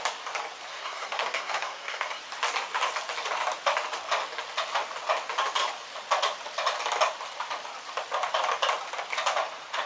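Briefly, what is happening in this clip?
Heavy rain falling during a thunderstorm, a dense, steady crackle of raindrops striking a hard surface close by.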